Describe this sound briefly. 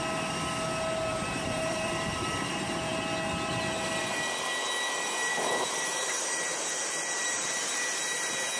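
Steady whine of jet airliner engines on an airport apron: a constant rush carrying several steady high tones.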